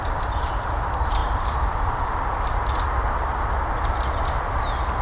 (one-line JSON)
{"title": "Pontop Pike transmitting station, County Durham, UK - Pontop Pike transmitting station", "date": "2016-08-24 20:15:00", "description": "Recording on lane leading to Pontop Pike transmitting station. Facing North into field with cows, farting. Bird in bush opposite and other birds sounds. Recorded at sunset on Sony PCM-M10", "latitude": "54.87", "longitude": "-1.77", "altitude": "297", "timezone": "Europe/London"}